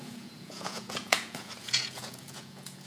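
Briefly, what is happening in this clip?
Scattered clicks, taps and scrapes of a plastic hose, a metal hose clamp and a plastic bottle being handled while the clamp is tightened with a screwdriver, over a low steady hum.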